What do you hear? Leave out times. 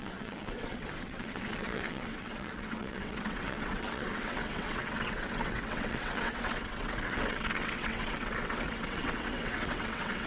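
Riding noise from a Specialized Fuse Comp 29 mountain bike on a frozen sandy trail: tyres rolling and the bike rattling over the ground, with wind rushing on the microphone.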